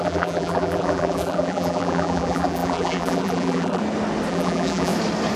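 Diesel engine of an armored military wheel loader running loudly as the machine drives close past, with a steady engine note settling in about halfway and scattered metallic clanks.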